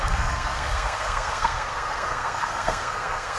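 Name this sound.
harbour ambience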